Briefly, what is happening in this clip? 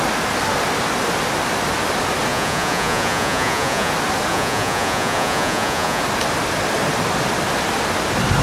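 Steady background hiss of the room and sound system.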